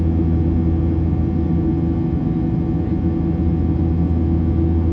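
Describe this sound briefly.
Steady cabin drone of a Boeing 737-800 in flight, heard from a window seat over the wing: the CFM56-7B turbofans' low, even hum with a few steady tones and no change in level.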